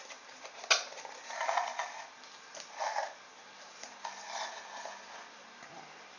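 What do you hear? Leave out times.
Paper coffee cup noise maker: knotted string pulled through a hole in the cup's base, each knot jerking through the hole with a sharp click and a short squawk that the cup makes louder. It sounds several times at uneven spacing.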